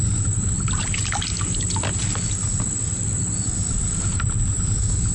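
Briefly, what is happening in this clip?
Steady, high-pitched insect drone over a low outdoor rumble.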